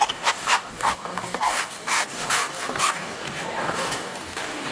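Knife shaving the husk of a coconut in quick rasping strokes, about eight in the first three seconds, then fainter.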